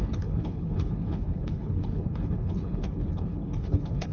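Car cabin noise at highway speed: a steady low rumble of tyres and engine, with a sharp tick repeating about three times a second.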